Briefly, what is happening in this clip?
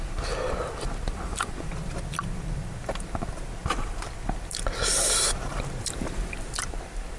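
A person chewing a soft, sauce-soaked sub sandwich close to the microphone, with scattered wet mouth clicks and lip smacks.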